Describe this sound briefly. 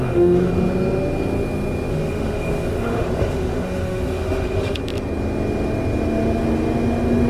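Sotetsu 9000 series electric train's Hitachi IGBT-VVVF inverter and traction motors, heard from inside the car.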